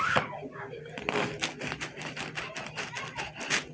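Knife cutting through a rosca de reyes, its sugary crust crackling and crumbling in many quick, irregular crackles.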